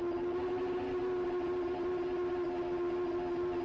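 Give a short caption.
The T-Motor Air 2205 2000kv brushless motors and propellers of a 7-inch long-range FPV quadcopter whine at a steady cruising pitch, picked up by the onboard camera.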